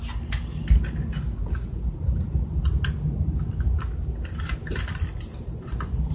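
Light, scattered plastic clicks and rattles from a toy BB pistol being handled as its magazine is pulled out, over a low rumble.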